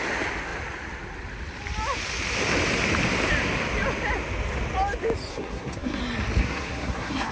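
Sea surf washing and breaking on a pebble shore close to the microphone, in uneven surges, with wind buffeting the microphone.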